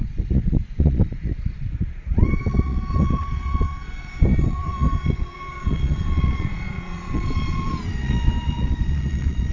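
A radio-controlled P-38 model plane flying past, its motors giving a steady whine that comes in about two seconds in and drops slightly in pitch as the plane passes, about seven and a half seconds in. Gusty wind buffets the microphone throughout.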